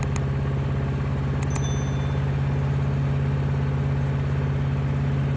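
Predator 212 single-cylinder four-stroke engine, mounted on a wood chipper, running at a steady even speed after its carburetor has been cleaned and fitted with a new main jet.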